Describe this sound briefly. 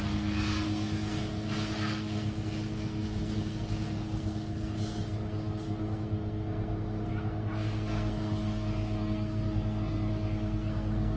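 Domestic cat purring steadily and close up while being stroked.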